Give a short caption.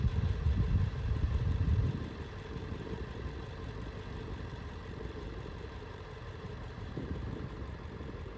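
Vehicle driving along.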